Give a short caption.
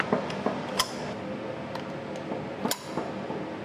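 Kitchen clatter: irregular sharp metal knocks and clinks of utensils against cookware, several ringing briefly, over a steady fan hum.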